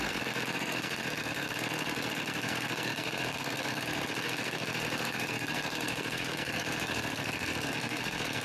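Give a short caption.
Husqvarna 50 Rancher two-stroke chainsaw engine running steadily at high revs on choke.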